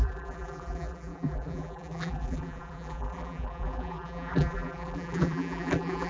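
Knocks and thumps of handling around a car's doors over a steady background rush, ending in a sharp click as the rear door's latch is opened.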